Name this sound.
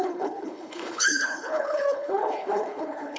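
puppy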